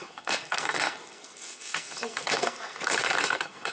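Kitchen handling noises: irregular clicks, knocks and light clatter, with a denser crinkly rustle about three seconds in.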